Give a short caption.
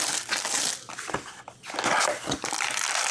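Plastic shrink-wrap on a cardboard hockey card box being slit with a box cutter and the box opened, with crinkling as the foil packs are handled.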